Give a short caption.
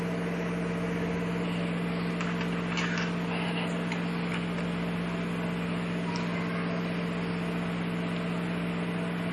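A steady, even hum with a faint hiss, like an appliance or fan motor running, with a few faint light clicks.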